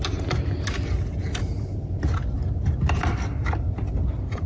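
Light clicks and taps of small plastic parts and wiring being handled and pressed into place in a Makita DHS680 cordless circular saw's plastic housing, with a louder pair of clicks about two and a half seconds in.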